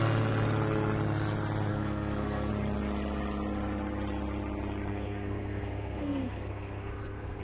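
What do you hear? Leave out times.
A steady engine drone.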